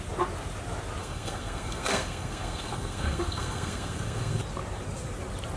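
Outdoor background with scattered faint short bird calls, and one sharp knock about one and a half seconds in.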